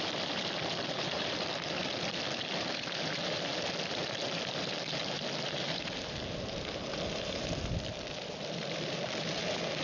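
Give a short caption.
Food sizzling and crackling steadily in a frying pan.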